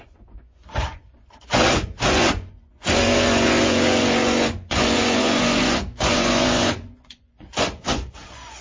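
Cordless impact driver run in a few short blips, then three longer runs, then two brief blips near the end. It is turning a quarter-inch bolt and nut against washers to squeeze a rivet nut and set it in the sheet metal.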